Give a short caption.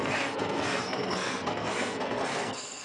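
Automatic roll-to-sheet paper cutting machine running.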